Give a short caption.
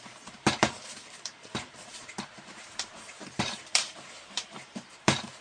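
Hands kneading a firm egg-and-flour dough on a countertop: irregular soft slaps and knocks as the dough is pressed, folded and pushed against the counter.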